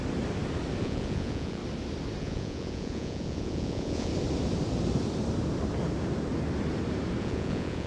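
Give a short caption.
Ocean surf breaking and washing up the beach, with wind rumbling on the microphone.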